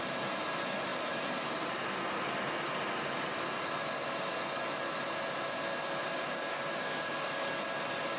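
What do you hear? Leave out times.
Colchester Master 2500 geared-head lathe running steadily while turning a taper on a metal workpiece.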